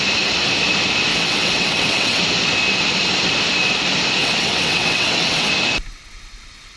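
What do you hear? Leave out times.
A tall waterfall of about 50 m and its rocky stream rushing, a steady roar of falling water.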